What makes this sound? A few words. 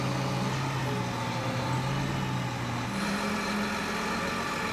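tractor engine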